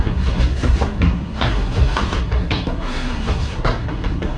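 Quick, light footsteps of sneakers on a tiled floor during agility-ladder footwork: short taps at about three or four a second, unevenly spaced.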